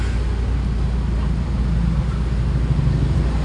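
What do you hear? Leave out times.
Steady low background rumble.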